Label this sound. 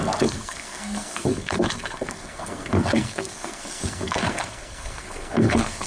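oars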